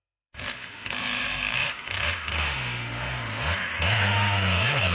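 Aprilia RX 125 dirt bike engine revving, its pitch rising and falling repeatedly as the throttle is worked, growing louder about four seconds in as the bike accelerates.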